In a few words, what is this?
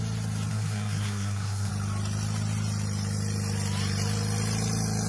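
buggy engine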